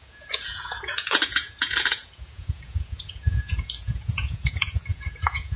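Domestic cat chewing and crunching food off the ground: faint, irregular clicks.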